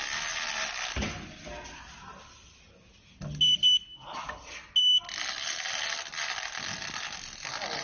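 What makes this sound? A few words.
inkjet printer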